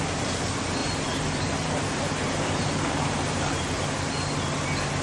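Steady outdoor background: a low hum and even hiss, with a few faint, short, high chirps.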